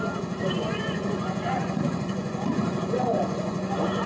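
Volleyball being struck during a rally, with sharp hits about two seconds in and again shortly after, over spectators and players talking and calling out and a steady low hum.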